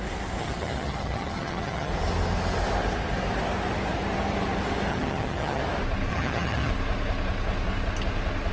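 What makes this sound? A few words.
truck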